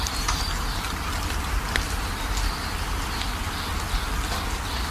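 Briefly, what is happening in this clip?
Steady background noise with a low rumble, faint repeated high chirps and scattered small clicks, starting abruptly just after a moment of dead silence.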